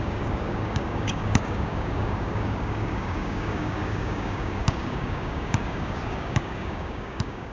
Huanhe S. Rd., Sanchong Dist., New Taipei City - Basketball
Basketball, Traffic Sound
Zoom H4n +Rode NT4
New Taipei City, Taiwan, 13 February 2012